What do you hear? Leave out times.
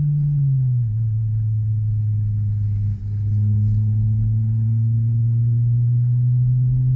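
Honda CRX Del Sol's 1.6-litre D16Y8 SOHC VTEC four-cylinder engine and exhaust running under way at steady revs.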